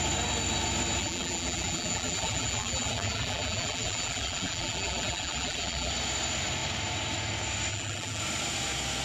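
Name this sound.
diesel locomotive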